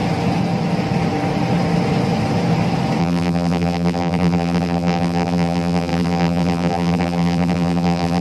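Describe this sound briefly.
Paint spray booth running steadily: a constant motor hum with a steady higher tone over a broad rushing noise, from the booth's extraction fan and the water running down its back wall.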